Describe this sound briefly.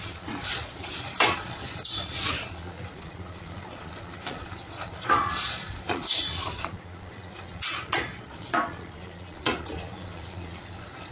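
Ladle knocking and scraping against a stainless steel pot of boiling macaroni soup as it is stirred, in irregular clusters of clanks over a steady background hiss.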